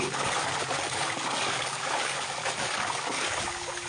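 Water pouring from a pipe spout into a plastic tub of water, splashing steadily while hands rub and swish leafy greens in it.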